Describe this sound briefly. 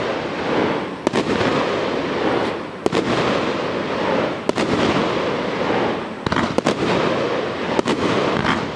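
Consumer fireworks cake, a 19-shot 1.2-inch battery, firing shot after shot.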